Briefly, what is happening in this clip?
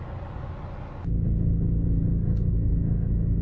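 Diesel air heater running: a loud steady drone with several steady low hum tones.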